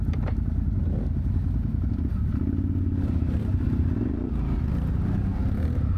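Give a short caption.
ATV engine running under way, its pitch rising and falling with the throttle, with a few sharp clatters.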